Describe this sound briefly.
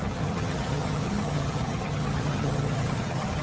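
Crawler bulldozer's diesel engine running steadily, heard from inside the operator's cab, a loud low drone that does not let up.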